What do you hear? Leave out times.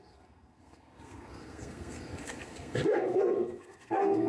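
A dog barking.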